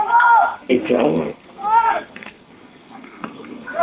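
Civet giving two short mewing calls about a second and a half apart, each rising then falling in pitch, with a lower, rougher sound between them.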